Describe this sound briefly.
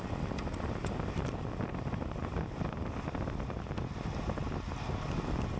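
Wind blowing across the microphone of a camera carried on a road bicycle at time-trial speed, a steady, loud low rumble.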